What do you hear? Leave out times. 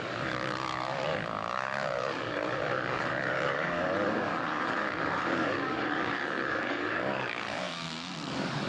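Motocross motorcycle engines racing, their pitch rising and falling again and again as the riders open and close the throttle and shift, with more than one bike often heard at once.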